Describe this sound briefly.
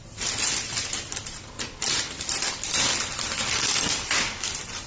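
Clear plastic packaging bag crinkling and rustling as it is pulled off a canister vacuum cleaner, with a few sharper crackles.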